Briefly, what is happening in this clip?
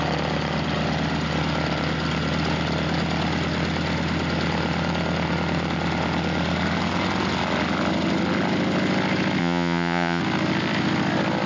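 Radial engine of a Nakajima B5N2 'Kate' replica, built from BT-13 and AT-6 airframes, running with its propeller turning.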